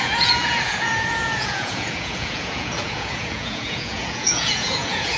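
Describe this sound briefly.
Wild birds chirping and calling.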